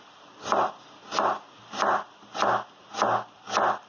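A chef's knife slicing an onion lengthwise into thin strips on a wooden cutting board. Six even cuts come a little more than half a second apart, each a short slicing swish ending in a knock of the blade on the wood.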